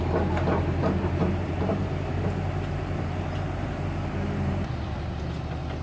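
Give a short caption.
Kobelco SK260LC-10 excavator's diesel engine running steadily while it drives down off a lowboy trailer, its steel tracks clanking over the ramps and ground.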